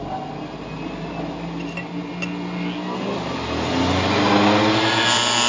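Energized open-core choke built from a microwave-transformer core, humming at mains frequency. A steel bar held against its poles is pulled by the magnetic field and clacks and buzzes against the core, growing louder in the last couple of seconds.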